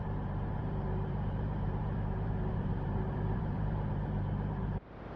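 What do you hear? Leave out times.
Underfloor diesel engines of a Class 221 Super Voyager idling at the platform: a steady low hum with several fixed tones.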